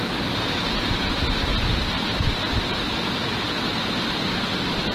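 Steady background hiss with no speech, with a few low bumps between about one and three seconds in, the strongest about two and a half seconds in.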